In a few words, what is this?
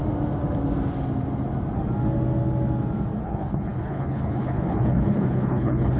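bus engine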